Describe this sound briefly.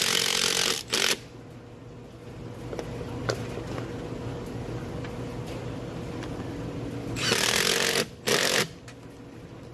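A 3/8-inch air impact wrench running in short bursts as it spins bolts in and out of a seed-drill press wheel.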